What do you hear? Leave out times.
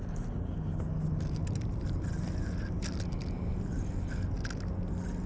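Steady low rumble of road traffic on the bridge overhead, with scattered irregular clicks and rubbing from a spinning reel being cranked and the rod handled.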